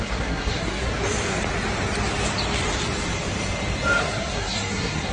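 Steady low outdoor background rumble with a few faint, short high chirps about halfway through.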